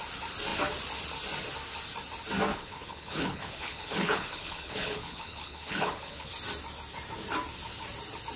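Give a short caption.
A USATC S160 steam locomotive hissing steam steadily.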